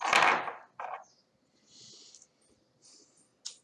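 Handling noise while a quartz crystal point is picked up: a brief loud rustling rush, a shorter one after it, then soft scrapes and a single click near the end.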